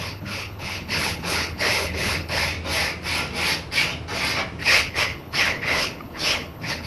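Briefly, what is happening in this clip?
A brush scrubbing the fins of an air conditioner indoor unit's evaporator coil in quick back-and-forth strokes, a short rasping scratch with each stroke.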